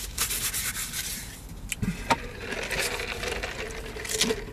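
Paper napkin being rubbed between the hands to wipe greasy fingers, a dry scratchy rustle for the first second and a half, then a sharp click a little after two seconds and fainter handling noises.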